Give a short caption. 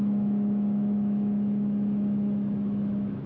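Nissan 370Z's 3.7-litre V6 through a Tomei titanium cat-back exhaust, heard from inside the cabin at motorway speed.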